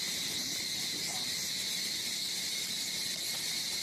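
Steady, high-pitched droning chorus of insects, with a few faint, brief calls or voices in the background.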